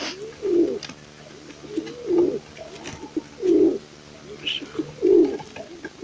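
Domestic pigeons cooing: low, rolling coos that repeat about every second and a half.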